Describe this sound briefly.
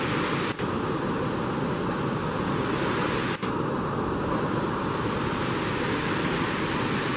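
Ozarde waterfall's monsoon falls.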